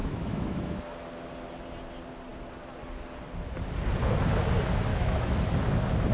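Wind buffeting the microphone over small waves washing up the shore, louder from about three and a half seconds in.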